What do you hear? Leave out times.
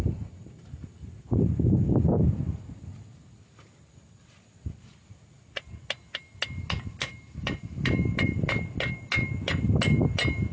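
Hammer tapping a driver to seat a new wheel-bearing race into the bore of a Ford E250 front hub, steel on steel.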